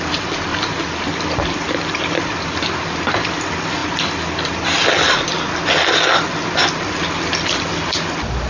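A person eating: soft chewing and small clicks of chopsticks, with two louder noisy sips from a paper cup of instant noodle soup about four and a half and five and a half seconds in.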